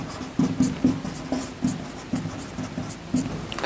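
Marker pen writing on a whiteboard: a series of short, faint strokes that stop about three and a half seconds in.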